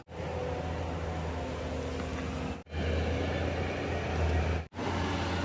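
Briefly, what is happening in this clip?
Tata Hitachi hydraulic excavator's diesel engine running steadily while it digs, with a few sharp clanks and scrapes. The sound breaks off for a moment several times.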